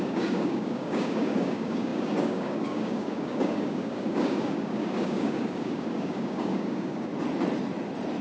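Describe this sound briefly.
Passenger train coaches rolling past on a steel truss railway bridge: a steady heavy rumble with continual clicking and clacking of wheels over rail joints.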